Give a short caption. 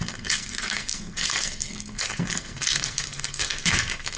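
A foil trading-card pack being torn open and crinkled by hand.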